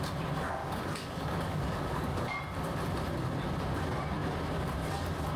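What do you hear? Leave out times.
A loud, steady machine-like rush of kitchen background noise, with many small crackles as a knife cuts through the crisp skin of a whole roast pig.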